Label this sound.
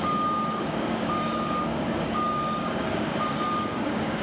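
backup alarm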